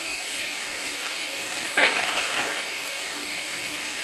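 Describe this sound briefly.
Steady hiss of an air-conditioning unit running, with two brief louder noises from handling on the workbench.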